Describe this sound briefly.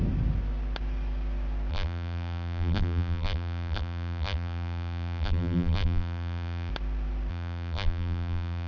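Computer mouse button clicking: a dozen or so sharp clicks at irregular intervals, with a few brief low rumbles, over a steady low hum.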